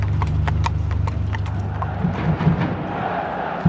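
Horse's hooves clip-clopping on a paved street as it pulls a carriage, a few strikes a second over a low steady rumble. About two seconds in, the hooves and rumble stop and a hazy background noise with a few dull thuds takes over.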